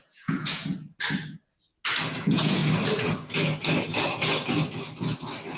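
Marker pen scratching on a white writing board as words are written out: a few short separate strokes, then from about two seconds in a longer run of quick strokes.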